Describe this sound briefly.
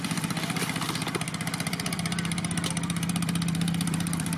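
A small engine running steadily with a fast, even putter.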